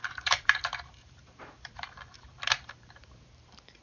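Light clicks and taps of hard plastic toy figures being handled and fitted into the seats of a plastic toy car, several in the first second and one more a little before the end.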